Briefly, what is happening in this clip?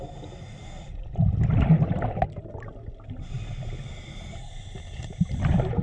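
Scuba diver breathing through a regulator underwater.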